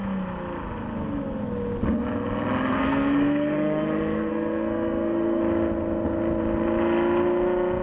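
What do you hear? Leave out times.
Ferrari FF's V12 heard at the tailpipes through a Tubi Style valved exhaust while driving. The note climbs with the revs and drops sharply at each upshift, several times over.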